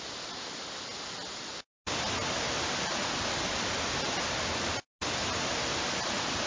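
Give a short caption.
Waterfalls rushing.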